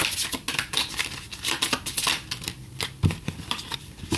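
A deck of cards being shuffled by hand: rapid papery flicks and riffles that thin out in the second half, with a couple of soft knocks near the end.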